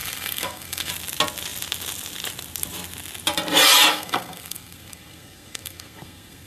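Bacon sizzling on a Blackstone 17-inch propane griddle while a metal spatula turns it, with a few sharp taps of the spatula on the steel top. About three and a half seconds in, the spatula scrapes loudly across the griddle, lifting the crispy bacon off, and after that only a faint sizzle is left.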